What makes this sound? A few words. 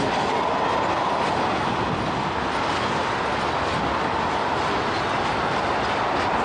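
freight train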